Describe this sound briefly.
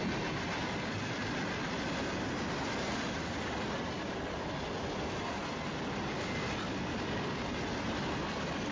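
A mixed freight train's cars rolling past: a steady clatter of steel wheels on the rails, with a faint thin squeal from the wheels.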